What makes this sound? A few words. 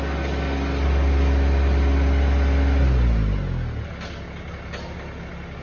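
diesel engine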